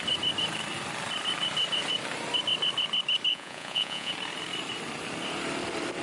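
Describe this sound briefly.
Steady engine and road noise from a motorcycle riding through traffic.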